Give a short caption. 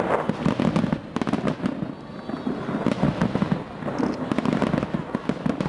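A fireworks display going off in a dense, continuous barrage of overlapping bangs and crackles with no pause, easing briefly a couple of times.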